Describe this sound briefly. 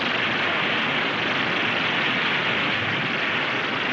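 Northrop Snark (B-62) missile launching under rocket boost with its turbojet.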